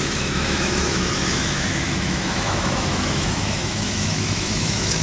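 Steady street noise, a rumble like road traffic, with no clear single event.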